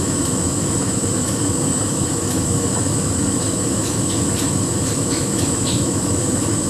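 Hotpoint heat pump tumble dryer running, a duvet tumbling in its drum: a steady low rumble and whoosh of the machine with a thin high whine over it, and faint light ticks about once a second.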